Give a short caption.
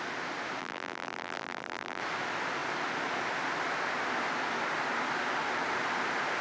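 Rubber-tyred Montreal Metro train entering the station from the tunnel and rolling past along the platform.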